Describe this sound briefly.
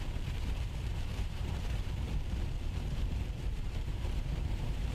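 Car driving in rain, heard from inside the cabin: a steady low drone of engine and road noise under the hiss of rain and tyres on the wet road.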